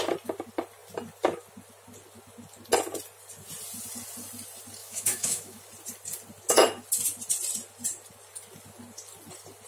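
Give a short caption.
Batter-dipped slices of sticky rice cake frying in oil in a wok: a steady hissing sizzle, with repeated clicks and clinks of metal tongs against the pan and plate.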